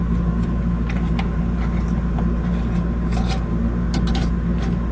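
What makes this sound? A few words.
screwdriver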